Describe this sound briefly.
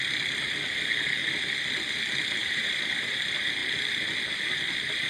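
Small twin-cylinder Stirling (hot-air) engine model running steadily as it drives a wooden automaton's crank, a continuous even whir that does not change.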